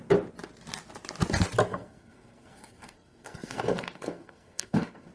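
White foam packing end caps being pulled off a small boxed NAS unit and handled: scattered rustles and knocks, the loudest right at the start, with a pause of about a second and a half in the middle.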